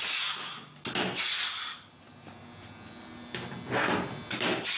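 Pneumatic pop-rivet gun setting rivets through a plastic race-car body panel: short bursts of air hiss, coming in two pairs, one around half a second in and one around three and a half to four and a half seconds in, some led by a sharp snap as the rivet mandrel breaks off.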